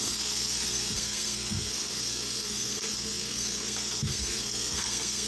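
Chopped onions and green pepper sautéing in hot oil in a pot: a steady sizzle, with a couple of soft low knocks.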